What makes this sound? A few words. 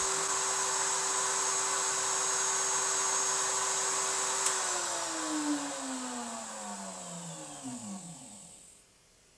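router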